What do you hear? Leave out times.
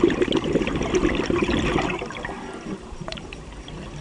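Scuba diver's regulator breathing.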